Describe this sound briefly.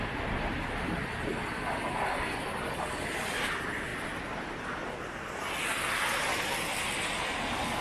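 City street traffic.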